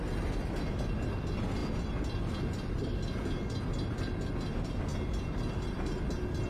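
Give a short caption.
CSX coal hopper cars rolling past at close range: a steady, loud rumble of steel wheels on rail, with a faint steady high whine over it.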